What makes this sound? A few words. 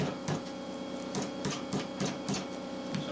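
hammer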